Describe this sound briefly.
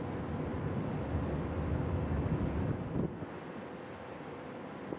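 Wind buffeting the microphone on a ferry's open deck, over the wash of the sea and a steady hum from the ship's machinery.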